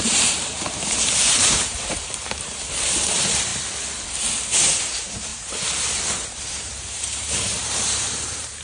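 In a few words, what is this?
elephant feeding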